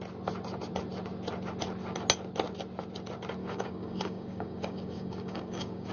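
Metal spoon stirring and scraping a brown sugar, honey and lemon scrub in a ceramic bowl, sped up: a fast run of small clicks and gritty scrapes over a faint steady hum.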